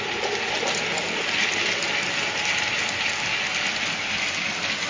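N-scale model train running on the track: a steady whir with light clicking of the wheels over the rails.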